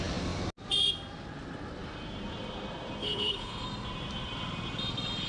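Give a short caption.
Busy road traffic: a steady rumble of motor engines, with vehicle horns beeping several times.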